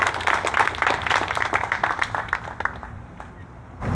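Guests applauding, the clapping thinning out and dying away about three seconds in.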